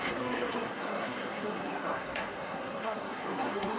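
Ice clinking against a drinking glass as a drink is stirred with a straw: a few light, irregular clicks over a steady room hiss.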